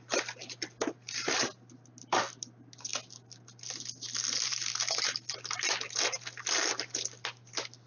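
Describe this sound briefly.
Hands opening a hockey card box and its wrapped pack.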